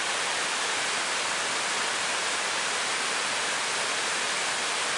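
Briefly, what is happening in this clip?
Waterfall with a heavy flow pouring over a rock ledge and cascading down into a pool.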